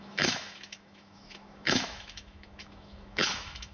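Bruni Herd Wolf 711 CO2 revolver carbine firing 4.5 mm steel BBs: three sharp shots about a second and a half apart, each with a short decaying tail.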